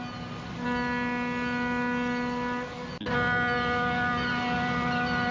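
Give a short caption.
A ship's horn sounding over a steady low rumble.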